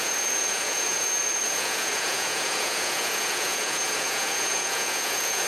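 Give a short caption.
Homemade turbojet engine running at a steady speed with a high whine over its exhaust noise.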